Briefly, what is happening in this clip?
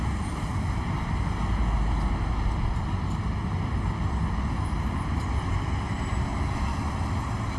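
A car driving in city traffic: steady engine and road rumble.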